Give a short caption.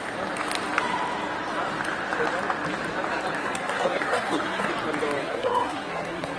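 Echoing chatter of many voices filling a busy table tennis hall, with scattered sharp clicks of balls striking paddles and tables.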